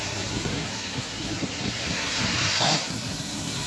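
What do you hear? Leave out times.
Heavy diesel machinery idling steadily during the loading of a Komatsu PC200 excavator onto a lowbed truck, with a few sharp metallic knocks and several short hissing bursts.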